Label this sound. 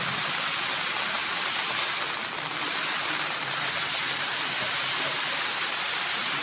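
rain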